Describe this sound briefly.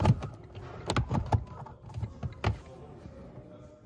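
Irregular clicks and knocks of plastic interior trim and a small connector being handled under a Mercedes C-Class W204's dashboard, as the glovebox lamp is plugged in and the glovebox trim refitted.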